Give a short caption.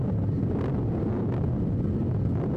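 Sport motorcycle engine at low parade speed.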